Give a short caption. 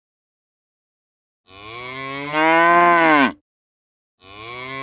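Farm animals calling.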